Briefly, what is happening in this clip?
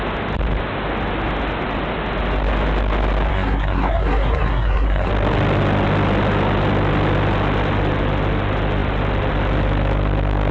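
Motors and propellers of a 90 mm FPV racing quadcopter running in flight, a steady buzz with a whine that rises and falls with the throttle.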